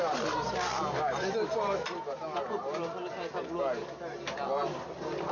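Indistinct chatter of several people talking over one another, with a couple of sharp knocks about a half and one and a half seconds in.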